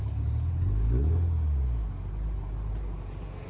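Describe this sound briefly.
Car engines running.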